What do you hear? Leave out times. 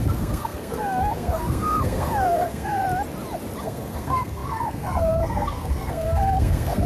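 A litter of six-week-old XL pitbull puppies whimpering and whining together.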